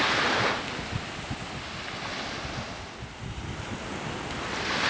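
Small waves washing onto a sand beach, swelling twice, with wind gusting on the microphone. The wind adds a low rumble near the end.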